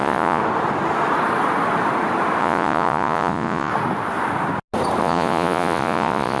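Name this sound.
engine noise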